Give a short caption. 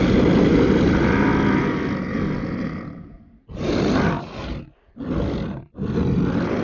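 Monster roars and growls made from a human voice, transformed in real time by the Dehumaniser voice-processing software.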